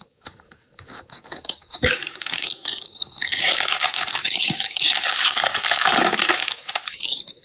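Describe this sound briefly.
Foil trading-card pack wrapper being torn open and crinkled in the hands.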